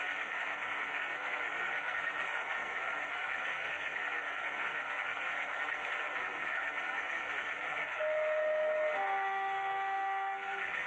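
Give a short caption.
Zimo ZS47A sound decoder in a model Class 47 diesel locomotive playing the engine sound through its bass reflex speakers, a steady drone.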